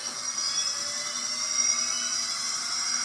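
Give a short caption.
Magic Pie brushless hub motor spinning up with no load.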